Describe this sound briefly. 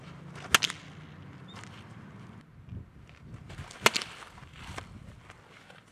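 Baseball bat hitting the ball in batting practice.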